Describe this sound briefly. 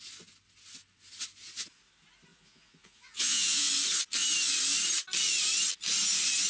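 Cordless drill driving wood screws through a plywood panel in a run of short bursts with brief pauses, the motor whine rising and falling with the trigger.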